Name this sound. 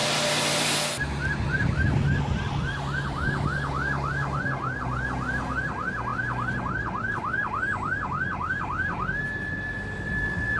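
siren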